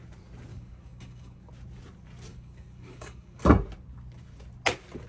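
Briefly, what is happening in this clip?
Blocklaying sounds: steel trowels scraping mortar off the boards, with a few sharp knocks as concrete blocks are set and tapped down on the mortar bed.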